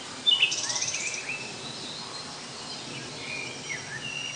Frouzins, France - Birdsongs, wetland area Bidot park
Birdsongs in wetland area.